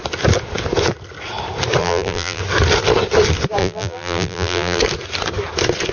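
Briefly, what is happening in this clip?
Irregular rustling, scraping and knocking of a camcorder being handled with its lens covered, mixed with muffled, indistinct voices.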